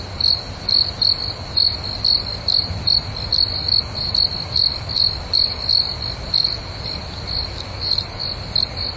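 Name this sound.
cricket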